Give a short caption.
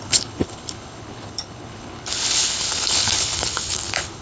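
Wire whisk working softened butter in a glass bowl with small scattered taps and clicks.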